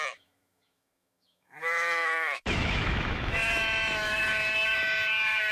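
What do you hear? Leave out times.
Sheep bleating: three short bleats with wavering pitch.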